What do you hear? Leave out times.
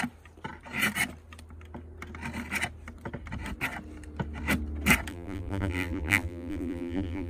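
Draw knife shaving a black locust peg blank on a shave horse, in repeated pull strokes as the blank is squared.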